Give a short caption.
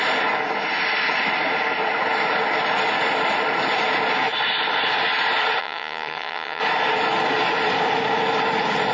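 Loud, steady rushing roar from the burning fireworks factory, with no separate bangs.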